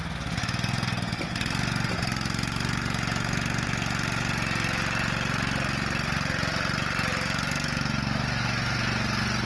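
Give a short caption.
Engine of a Cub Cadet CC30H rear-engine riding lawn mower running steadily as the mower is driven.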